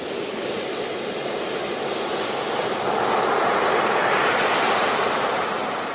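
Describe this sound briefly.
Ocean surf breaking on a beach.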